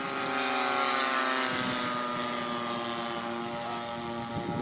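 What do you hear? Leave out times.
Propeller engines of radio-controlled scale WWI biplane models in flight.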